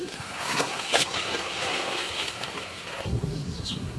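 Water splashing and sloshing as people move about in a shallow muddy pond. About three seconds in it cuts to a low wind rumble with a few short, falling bird chirps.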